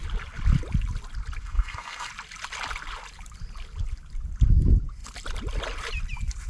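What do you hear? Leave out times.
Muffled sound from a camera held under the water in shallow sea: a steady low rumble of water moving around it.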